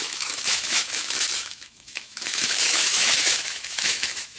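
Small plastic bags of diamond-painting drills crinkling as they are handled, in irregular rustling spells with a short pause about two seconds in.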